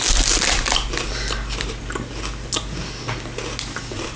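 Crunching and chewing of Combos Pizzeria pretzels, crunchy oven-baked pretzel shells with a soft cheese-pizza filling. The bites are loudest about the first second, then the chewing goes on as fainter crackling.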